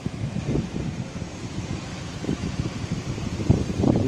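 Wind buffeting a phone's microphone: an irregular low rumble over a steady outdoor noise.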